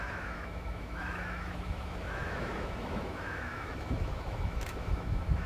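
A bird calling at the shore: four calls about a second apart, with another beginning near the end, over a steady low rumble. A sharp click sounds about four and a half seconds in.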